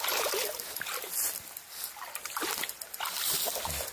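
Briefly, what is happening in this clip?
Water splashing and sloshing as a German Wirehaired Pointer wades through shallow muddy water after a carp.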